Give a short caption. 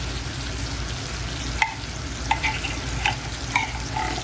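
Condensed milk sizzling steadily in hot oil in a frying pan. Over it come short bouts of a metal spoon scraping and clinking, from stirring the pan and scraping milk out of the can.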